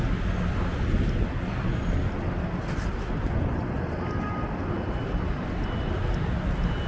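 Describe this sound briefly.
City street traffic noise, a steady low rumble of passing vehicles.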